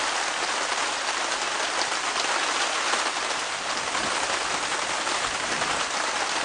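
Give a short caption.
Steady rain falling on a tent's roof and panels, heard from inside the tent as an even, unbroken hiss.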